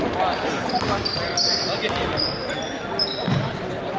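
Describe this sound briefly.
Basketball being dribbled and bouncing on a hardwood gym floor during play, with spectators' voices and occasional shouts echoing around the hall.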